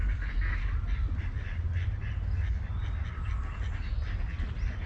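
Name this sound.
ducks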